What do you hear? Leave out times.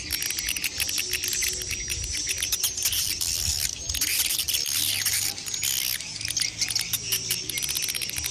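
Swiftlets calling: a dense, continuous high twittering of adult and chick calls.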